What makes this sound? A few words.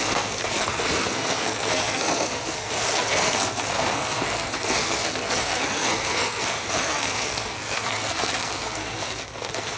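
plastic mailer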